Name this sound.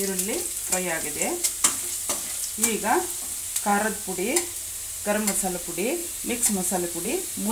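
frying food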